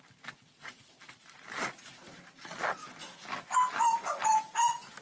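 Pet bird calling: a couple of single calls, then a quick run of about five loud, repeated calls near the end.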